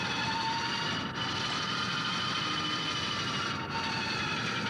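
A small industrial robot arm's joint motors whine as the arm moves, their pitch rising, holding and then falling back as the motion eases off. Underneath is a steady mechanical rumble.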